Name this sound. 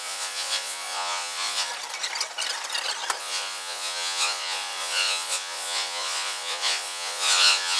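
poker chips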